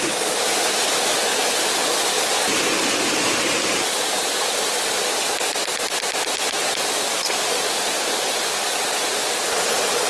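A steady rushing hiss that dips a little about four seconds in and rises again near the end. A little past the middle comes a quick run of about ten sharp clicks, roughly eight a second, then one more click.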